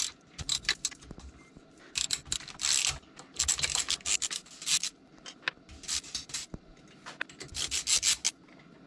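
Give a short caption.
Socket ratchet clicking as 10 mm bolts are turned out of an outboard water pump housing cover, in short runs of rapid clicks with brief pauses between.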